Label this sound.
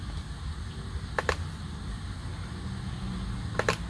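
mouse click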